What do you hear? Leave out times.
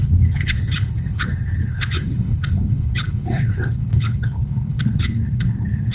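Lovebird chicks begging while being fed beak to beak by a parent: a rapid, irregular run of soft clicks and short chirps.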